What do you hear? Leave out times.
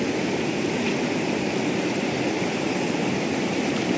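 Steady rushing of a shallow river running over stones, an even hiss with no breaks.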